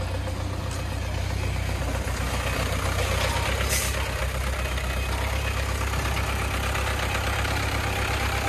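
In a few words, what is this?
truck engine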